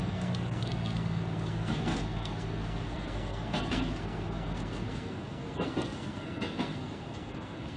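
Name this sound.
diesel train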